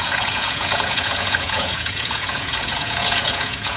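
Oil pouring in a steady gush from the drained oil pan of an International MaxxForce diesel engine into a drain pan. The oil is contaminated with coolant, the sign of coolant leaking into a cylinder.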